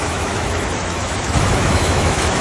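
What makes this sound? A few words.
rain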